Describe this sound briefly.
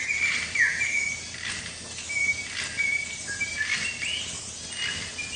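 Toy canary chirping: a string of short, high tweets, several opening with a quick downward slide, repeating irregularly.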